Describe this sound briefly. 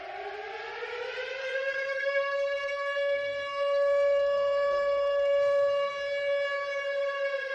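Air-raid siren wailing.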